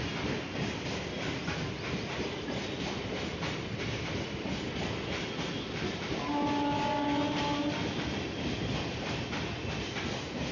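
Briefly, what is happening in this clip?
12-coach EMU local train running along the track, its wheels clattering steadily over the rail joints, with thin high squeals from the wheels.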